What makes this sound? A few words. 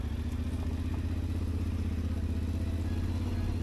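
motorcycle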